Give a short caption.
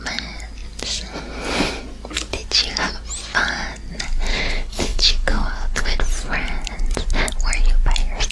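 Soft whispering close to the microphone, with many small sharp clicks and rustles of fingers touching the microphone's ears.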